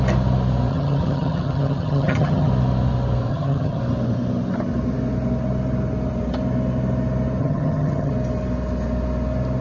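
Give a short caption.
Cat 303.5E mini excavator running steadily.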